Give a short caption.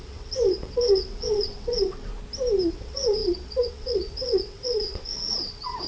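A man imitating a crying dog with his mouth: a thin whistle made with the lower lip against the upper teeth, mixed with a whining voice.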